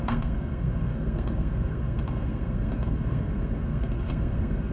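Scattered clicks of a computer mouse and keyboard, several in quick pairs, the loudest about a third of a second in and a short run of them about four seconds in.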